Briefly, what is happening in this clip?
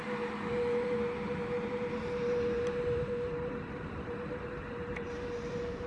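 Express passenger train hauled by a WAP-5 electric locomotive running at speed.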